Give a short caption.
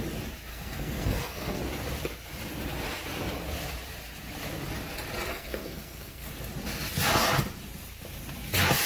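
Carpet-cleaning extraction wand's vacuum hissing as it is pulled over carpet in repeated dry strokes, suction only to draw out moisture.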